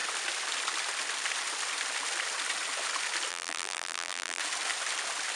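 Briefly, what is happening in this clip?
Small waterfall of spring water pouring off a moss-covered travertine mound and splashing into a shallow pool below, a steady rush of falling water.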